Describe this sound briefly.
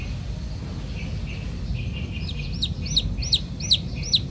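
Young chicks peeping.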